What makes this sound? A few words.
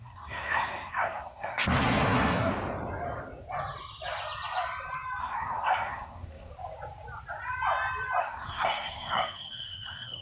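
voices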